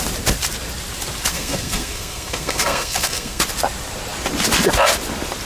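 A man's strained grunts and pained breathing among scattered short knocks and clicks, with a louder pained cry about four and a half seconds in.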